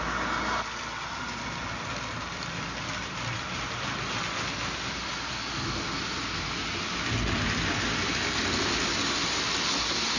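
Prewar Lionel 225E electric toy steam locomotive pulling tinplate passenger cars around three-rail O-gauge track, its motor and wheels making a steady rattling run that starts suddenly. It grows louder about seven and a half seconds in as the locomotive passes close by.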